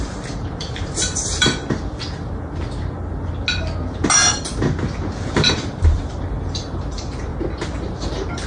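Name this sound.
cutlery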